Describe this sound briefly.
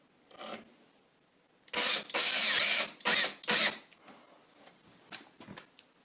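Cordless drill-driver spinning in short bursts on screws.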